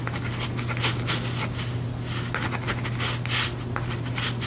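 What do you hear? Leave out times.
Pen writing on paper: faint, irregular scratching strokes and small ticks.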